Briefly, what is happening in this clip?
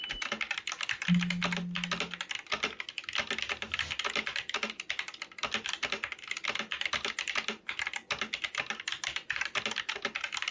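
Typing on a GK61 60% mechanical keyboard fitted with stock, unlubed Gateron optical yellow linear switches: a fast, continuous clatter of keystrokes with a few short pauses.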